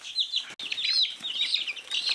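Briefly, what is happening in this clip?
A brood of young chicks peeping.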